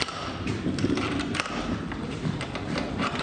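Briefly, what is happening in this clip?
Heavy wooden swinging doors of a metro station entrance being pushed open and swinging back, with irregular knocks and clatter, footsteps and a busy background hubbub.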